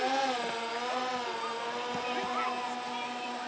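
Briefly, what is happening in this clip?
Electric motor and propeller of a radio-controlled model aircraft buzzing as it flies.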